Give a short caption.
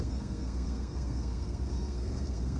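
Steady low rumble of a salmon seine boat's engine running, with water churning along the hull.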